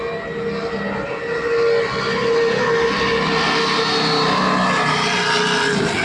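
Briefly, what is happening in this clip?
Formula 1 cars' V6 turbo-hybrid engines.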